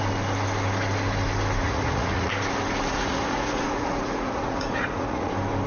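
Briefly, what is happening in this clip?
Fish curry simmering and sizzling in a thick, oily masala gravy in a wok, with a few light clicks of a metal spatula against the pan as the pieces are turned, over a steady low hum.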